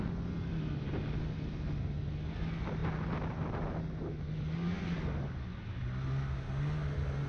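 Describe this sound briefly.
Polaris 850 Pro RMK snowmobile's two-stroke twin engine running under way, its drone dipping and swelling with the throttle.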